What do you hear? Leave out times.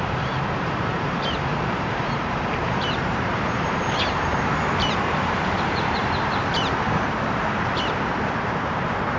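Small birds chirping now and then over a steady background rush.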